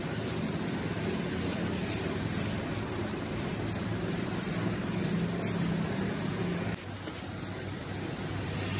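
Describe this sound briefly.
CNC laser cutting machine running as it cuts a pattern in steel sheet: a steady low mechanical drone with a few sharp clicks.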